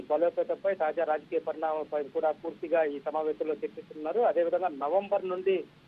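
Speech only: a news correspondent talking in Telugu over a phone line, the voice narrow and cut off above about 4 kHz like telephone audio.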